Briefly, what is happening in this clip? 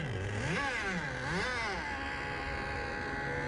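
Radio-controlled model boat's small engine revving hard, its pitch swooping up and down again and again.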